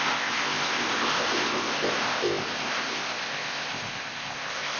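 Choppy, wind-driven lake waves breaking and washing up onto the shore, a steady rushing wash that eases slightly about four seconds in.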